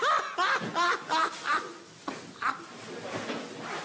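A person laughing in short rapid bursts, dying away about halfway through into a few faint chuckles.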